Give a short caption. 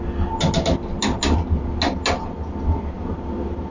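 Steady electrical hum and low rumble of steel-plant machinery, with irregular sharp clicks scattered throughout, some coming in quick clusters.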